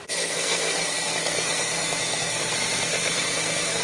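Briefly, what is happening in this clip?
A milling machine's end mill cutting into an aluminium motorcycle crankcase: a loud, steady machining noise.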